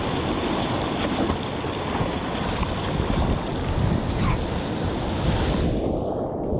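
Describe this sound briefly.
Water rushing and splashing past a board-mounted action camera as a surfer paddles and rides broken whitewater lying on the board, with wind buffeting the microphone. A thin, steady high tone sits over the noise.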